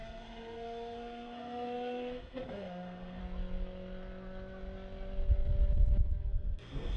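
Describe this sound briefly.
Street-legal cars drag racing, their engines revving hard and shifting up through the gears, the pitch climbing and dropping again with each shift. There are several loud runs, and the sound breaks off and changes abruptly a few times.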